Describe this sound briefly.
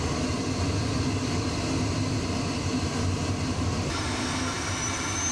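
CNC router vacuum hold-down table's vacuum motor running, a loud steady rushing noise as it pulls the board down onto the thin foam pad.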